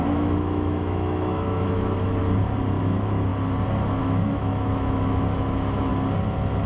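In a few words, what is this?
outboard motor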